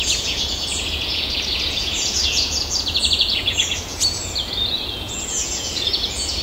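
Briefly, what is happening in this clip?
Many songbirds singing together, overlapping chirps and rapid trills throughout.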